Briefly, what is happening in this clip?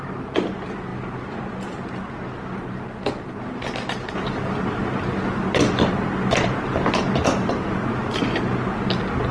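Handling noise from unpacking and arranging small items: plastic wrapping rustling.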